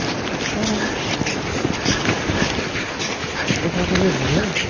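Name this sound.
footsteps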